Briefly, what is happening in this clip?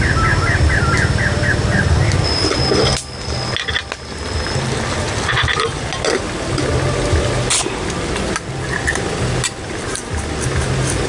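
Forest ambience.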